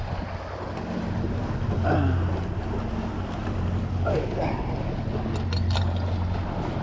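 Wind buffeting the microphone and water washing past the bow of a sailing catamaran, with a low steady hum underneath.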